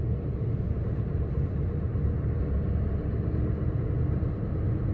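Steady low rumble of a vehicle's engine and road noise heard from inside the cab while driving.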